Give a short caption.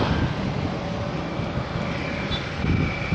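Road traffic and wind rushing over the microphone of a camera carried on a moving bicycle.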